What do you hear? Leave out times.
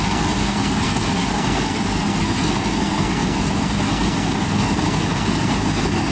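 Combine harvester running steadily while threshing rapeseed: a loud, even engine and machinery drone that holds the same pitch throughout.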